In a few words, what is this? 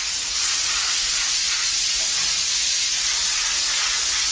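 compressed air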